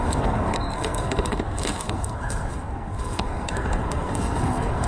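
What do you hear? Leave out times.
Footsteps crunching through dry leaf litter and twigs, with scattered cracks and knocks of dead sticks as a long wooden pole is picked up and lifted.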